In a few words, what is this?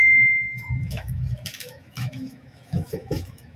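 ding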